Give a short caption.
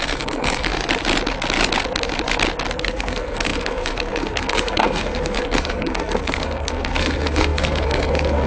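Mountain bike riding over a gravel trail: tyres crunching on loose stones, with many quick rattles and knocks from the bike over the bumps.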